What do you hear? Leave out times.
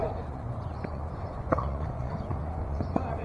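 Tennis balls being struck by rackets and bouncing on a hard court.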